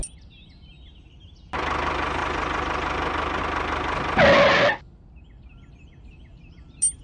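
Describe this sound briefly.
Sharp taps and clicks of light model pieces being set down by hand, about a dozen spread out, with birds chirping faintly.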